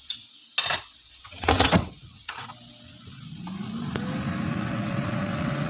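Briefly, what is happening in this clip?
Clicks and clatter of an air fryer's foil-lined basket being handled and pushed back in.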